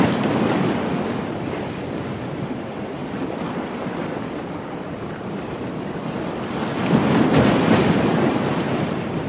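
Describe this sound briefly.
Sea surf breaking and washing around a rock.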